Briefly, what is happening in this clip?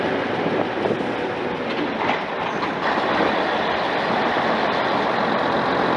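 Class 121 diesel railcar pulling out of a station and running along the line, its diesel engine and the wheels on the rails heard from a window.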